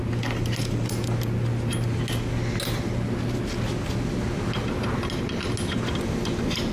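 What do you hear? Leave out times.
Scattered small metal clicks and clinks from the handle of a Flexco XP manual staple applicator tool being seated and locked back into position, over a steady low hum.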